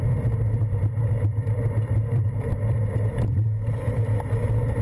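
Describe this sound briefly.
Steady, loud, muffled rumble of wind and road vibration picked up by a handlebar-mounted GoPro on a bicycle riding along a wet street.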